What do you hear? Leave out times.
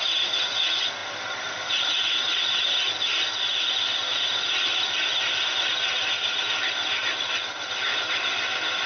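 Metal lathe parting off a spinning brass bar with a 2 mm carbide parting insert: a steady high-pitched cutting whine over the spindle noise.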